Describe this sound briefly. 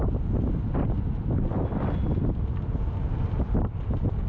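Wind rushing and buffeting over the microphone of a camera riding on an electric enduro bike at speed: a loud, steady low rumble.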